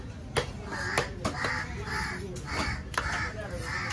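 A large knife scraping scales off a fish on a wooden block, in quick strokes with sharp clicks and taps. Crows cawing over it, about twice a second, from about a second in.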